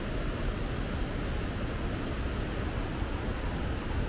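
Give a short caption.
Urubamba River rushing over rapids: a loud, steady wash of white water, its tone shifting slightly at a few points.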